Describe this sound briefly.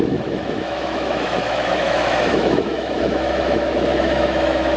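Kubota four-cylinder diesel of a Bobcat 773 skid steer running steadily, with a few short knocks along the way.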